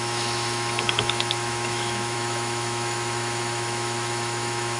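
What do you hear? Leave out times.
Steady electrical hum made of several constant tones.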